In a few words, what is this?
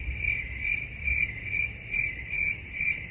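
cricket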